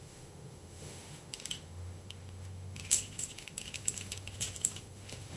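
Light clicking and rattling of small hard objects, mostly between about two and a half and four and a half seconds in, over a faint low hum.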